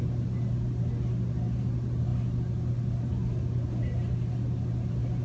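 Steady low hum of the room, with faint rubbing of a whiteboard eraser wiping marker off the board.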